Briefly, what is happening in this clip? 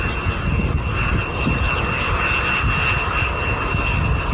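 Light single-engine propeller airplane running on a runway, its engine sound steady with a high whine, while gusts of wind buffet the microphone with an uneven low rumble.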